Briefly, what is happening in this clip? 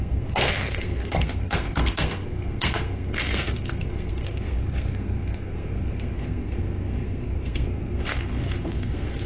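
Scattered short clicks and crackles of a clear plastic sleeve around a rolled diamond painting canvas being handled, over a steady low hum.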